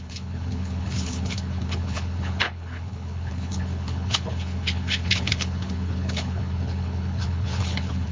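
Silicone pastry brush dabbing butter over freshly baked raisin bread in foil pans, with scattered light taps and crinkles against the foil, over a steady low hum.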